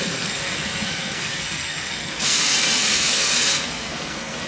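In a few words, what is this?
spray can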